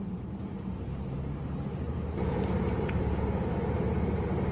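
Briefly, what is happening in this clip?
Diesel engines of an MR diesel multiple unit running steadily.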